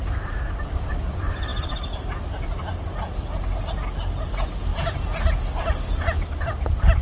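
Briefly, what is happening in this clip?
Geese honking.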